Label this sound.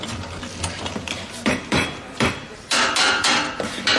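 espresso machine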